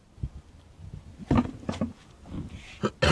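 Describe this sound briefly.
A person coughing.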